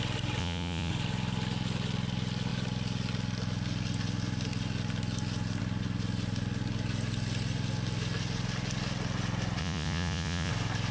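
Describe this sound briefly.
Walk-behind power trowel's small gasoline engine running steadily as its rotating blades are worked across a fresh concrete slab, power-troweling the surface to a finish.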